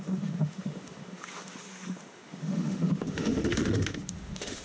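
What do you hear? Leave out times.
Plastic bag crinkling and gear being rummaged around a sit-on-top kayak's deck.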